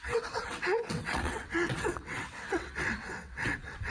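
Breathless gasps and short, breathy laughs in quick succession, with a few small knocks mixed in.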